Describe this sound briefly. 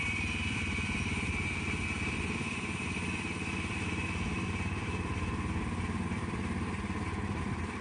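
A portable band sawmill's 14 HP Kohler engine runs steadily while the band blade cuts lengthwise through a log.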